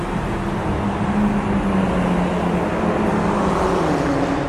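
A car engine running, with a steady pitch that swells in loudness and then drops in pitch about four seconds in.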